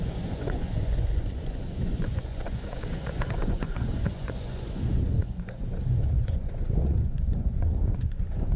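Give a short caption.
Wind buffeting the microphone of a camera on a road bike while riding, a heavy low rumble with scattered small clicks and rattles from the bike.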